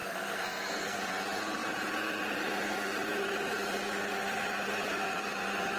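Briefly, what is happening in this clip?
John Deere 5090E tractor's diesel engine running steadily under load as its front blade pushes soil, its pitch wavering slightly.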